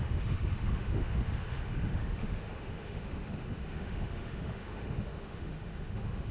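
Wind buffeting the microphone aboard a small fishing boat on the water: a steady, ragged low rumble with the boat's motor and water noise underneath, a little louder near the end.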